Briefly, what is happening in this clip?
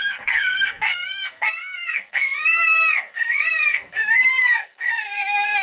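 A run of different animal calls one after another: first a rapid series of short high calls.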